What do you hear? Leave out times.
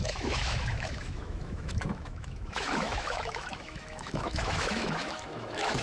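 Large northern pike thrashing at the surface beside a boat, water splashing in irregular surges.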